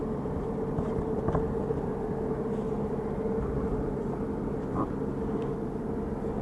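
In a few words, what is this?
motor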